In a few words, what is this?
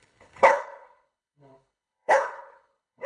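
dog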